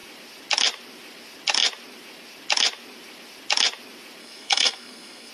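Camera shutter clicks, each a quick double click, repeating evenly about once a second over a faint hiss.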